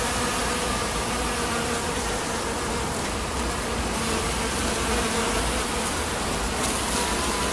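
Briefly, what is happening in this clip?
Many bees and other insects buzzing together as they feed at flowering ivy: a steady, wavering hum of overlapping wingbeats.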